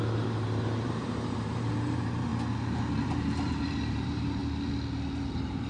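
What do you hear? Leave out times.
Heavy diesel truck engine running loud and close, its pitch drifting up and down as it works.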